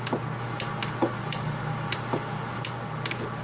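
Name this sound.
stylus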